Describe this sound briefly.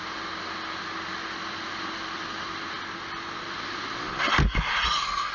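Motorcycle running at a steady speed with wind rush.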